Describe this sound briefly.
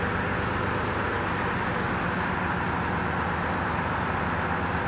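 The engine of a homemade circular sawmill, fitted with two upright mufflers, running steadily under no load while it drives a large circular saw blade spinning free. This is the mill's first start-up.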